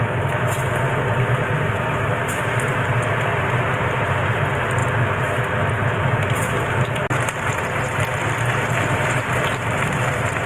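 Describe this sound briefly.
Powder-coated daikon radish sticks deep-frying in oil in a frying pan: a steady sizzle.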